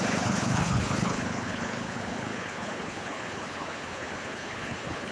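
Motorcycle engine passing close while the bike ploughs through floodwater with a splashing wash. The engine is loudest about a second in, then fades as it moves away, leaving a steady hiss of water.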